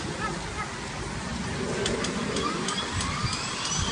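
Air ambulance helicopter's turbine engines whining over a low rumble, the whine rising in pitch through the second half as the engines spool up.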